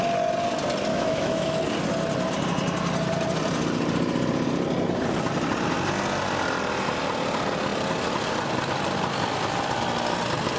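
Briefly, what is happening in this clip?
Small two-stroke scooter engines running and revving as a line of scooters rides past, the engine note rising and falling.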